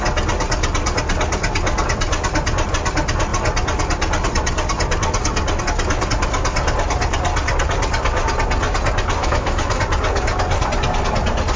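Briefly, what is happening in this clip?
Avery 40-80 prairie tractor's engine running steadily as the tractor drives, heard up close from the operator's platform: a loud, fast, even beat of firing strokes that holds without change.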